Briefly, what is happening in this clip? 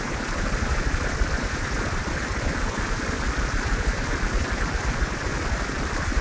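Fountain water pouring from a concrete spout and splashing into a pool, a loud, steady rushing with no letup.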